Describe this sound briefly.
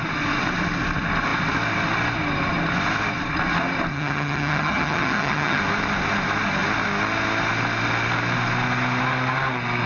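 Dirt-track modified race car engine heard from inside the cockpit, running hard through laps of the oval. The engine note holds steady.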